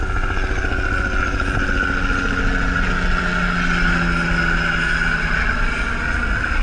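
Helicopter flying overhead: a steady, fairly faint engine and rotor sound.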